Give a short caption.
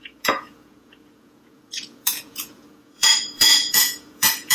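A metal spoon clinking and scraping against a glass rice bowl, with the occasional tap of utensils on glass plates. The clinks are sharp and scattered, with a quick run of them late on.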